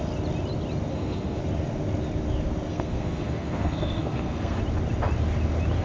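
Outdoor ambience: a steady low rumble with a few short, high bird chirps, one falling chirp about three and a half seconds in.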